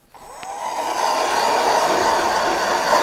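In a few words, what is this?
ice auger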